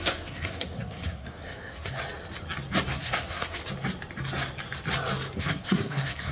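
Kitchen knife sawing into a compressed coconut-coir brick: a series of dry scraping, rasping strokes as the blade works through the very hard block.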